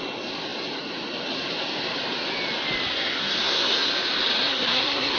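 A bubble washing machine's ring-type air blower running, forcing air into the water tank so the water churns and bubbles: a steady rushing noise of blower and bubbling water that grows gradually louder.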